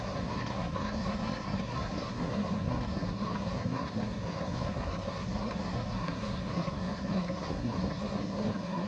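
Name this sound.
steam locomotive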